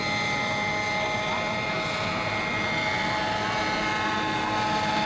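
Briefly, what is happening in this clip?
Radio-controlled scale AS350 Ecureuil model helicopter in flight: a steady whine of rotor and drive tones.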